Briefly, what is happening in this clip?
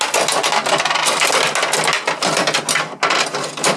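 Rod hockey table in play: the plastic player rods rattle and clack as they are pushed, pulled and spun, with the puck knocking against sticks and boards.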